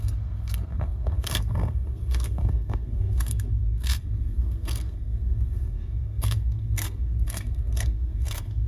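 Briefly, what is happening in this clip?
Yellow-headed water monitor crunching quail eggs.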